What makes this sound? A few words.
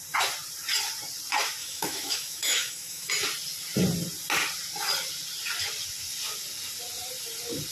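stirring spoon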